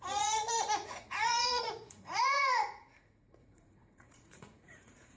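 Baby squealing: three loud, high-pitched squeals, each rising and falling in pitch, one after another in the first half, then quiet room sound.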